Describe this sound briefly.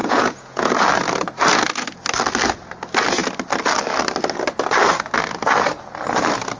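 Footsteps crunching through crusty snow at a steady walking pace.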